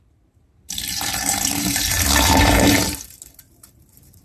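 Aqua regia poured into a vessel onto a heap of broken ceramic circuit-board pieces, a splashing pour starting about a second in, lasting about two seconds and then tailing off.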